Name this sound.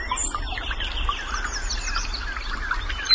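bird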